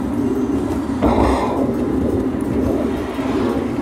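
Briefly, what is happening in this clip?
Steady road noise of a car driving along, heard from inside the cabin.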